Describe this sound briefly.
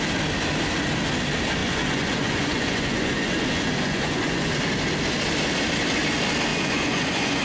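Freight train rolling past, a loud steady rush of wheels and cars on the rails.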